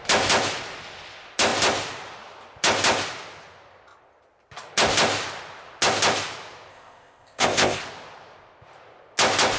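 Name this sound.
gunshot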